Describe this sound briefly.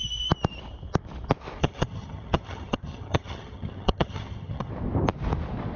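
Fireworks going off.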